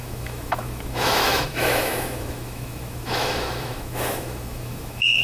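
A woman breathing hard as she squeezes through a core exercise, several long breaths about a second apart. Near the end, a countdown timer gives two short high beeps a second apart, marking the last seconds of the interval.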